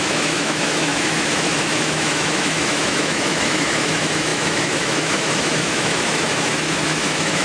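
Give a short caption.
Stainless steel rotary drum of a ginger washing machine running, a steady motor hum under the rush of water spraying inside the turning drum.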